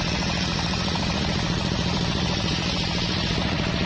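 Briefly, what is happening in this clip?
Belt-driven circular saw bench ripping a teak plank lengthwise.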